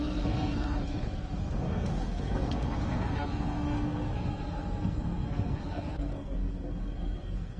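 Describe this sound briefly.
Busy fishing-harbour background.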